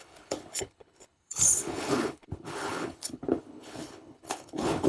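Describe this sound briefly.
Cardboard box being opened by hand.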